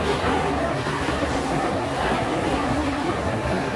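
Steady low rumble of a moving escalator and the busy hall around it, heard while riding down, with faint voices in the background.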